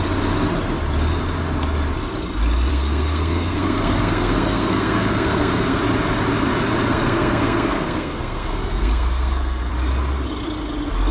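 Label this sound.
diesel engine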